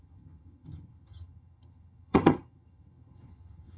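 One short spray from a Marc Jacobs Perfect perfume bottle's pump atomiser onto the wrist, a little past halfway through, the loudest sound in an otherwise quiet room. Faint rubbing of wrists together follows near the end.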